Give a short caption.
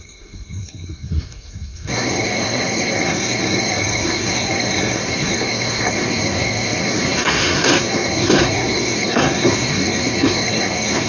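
A series of sharp knocks and clatters.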